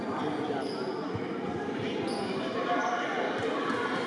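Overlapping voices chattering in a gymnasium that echoes, with a few scattered basketball bounces on the hardwood floor.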